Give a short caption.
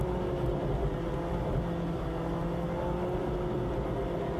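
Car engine and tyre noise heard from inside the cabin while driving.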